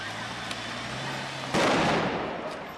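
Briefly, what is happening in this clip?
Army vehicle engines running in the street.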